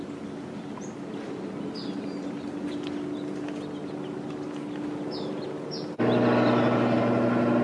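Outdoor ambience: birds chirping faintly and sparsely over a low steady hum. About six seconds in, a sudden cut brings in a louder steady mechanical hum.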